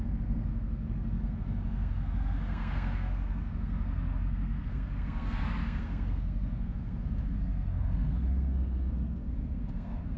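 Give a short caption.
Carbureted 1965 Ford Mustang Fastback's engine and exhaust heard from inside the cabin while driving, a steady low drone.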